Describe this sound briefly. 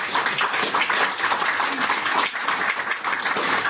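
Audience applauding, many hands clapping together.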